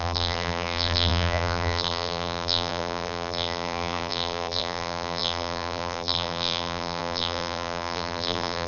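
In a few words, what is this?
bird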